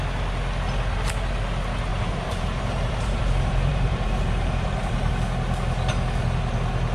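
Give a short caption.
Engine of a Hoa Mai log truck loaded with acacia wood, running steadily as it crawls down a steep dirt hill track.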